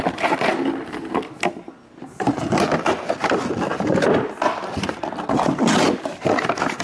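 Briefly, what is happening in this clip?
Rustling and crinkling of a cardboard trading-card hobby box being opened and its foil-wrapped packs handled.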